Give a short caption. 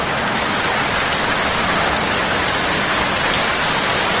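Steady, even hiss of noise, like static, with no clear source.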